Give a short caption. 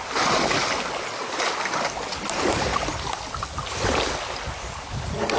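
Water splashing and sloshing in uneven surges as two African elephants wrestle head to head in the water.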